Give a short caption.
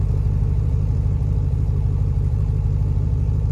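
2021 Ram 1500 Bighorn exhaust with the muffler deleted and the resonators kept, idling with a steady low rumble out of the dual tailpipes.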